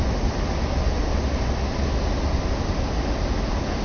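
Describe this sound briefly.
Steady low rumble inside an Amtrak passenger car.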